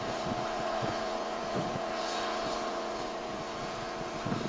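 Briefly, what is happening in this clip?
An engine runs at a steady pitch, while wind buffets the microphone in irregular low thumps.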